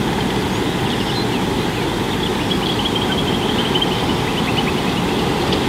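Steady low wind rumble on the microphone, with a bird chirping: a run of short high notes from about a second in until about halfway through.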